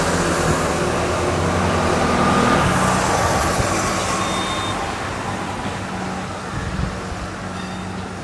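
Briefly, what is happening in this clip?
Road traffic.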